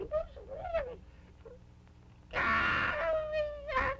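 A puppeteer's voice giving a baby dragon's wordless cries: short babbling sounds at first, then a loud rough squeal about two and a half seconds in that settles into a long, held, wailing honk.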